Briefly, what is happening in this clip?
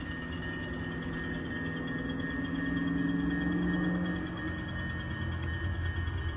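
N scale model locomotive running on the layout.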